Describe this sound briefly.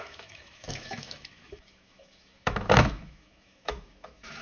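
A few knocks and clatters.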